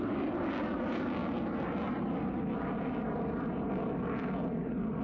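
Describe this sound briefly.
General Dynamics F-16AM Fighting Falcon's Pratt & Whitney F100 turbofan at high power, with afterburner lit, as the jet flies a display overhead: a loud, steady jet rumble with tones that sweep slowly up and down as it moves.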